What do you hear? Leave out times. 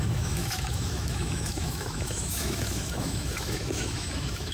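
Metal ladle scooping wet boiled sugar palm seeds (dac) in an aluminium colander: wet sloshing and stirring sounds with scattered clicks of metal on metal.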